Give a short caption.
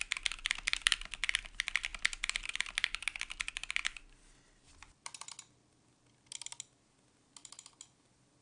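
Fast, continuous typing on a TOFU65 mechanical keyboard fitted with Alpaca V2 linear switches and PBT keycaps, a dense run of key clacks with a couple of brief pauses.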